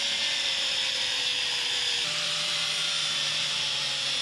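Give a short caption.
Corded Craftsman angle grinder spinning up and grinding a welded steel bracket held in a bench vise, its motor whine steady over the hiss of the wheel on metal.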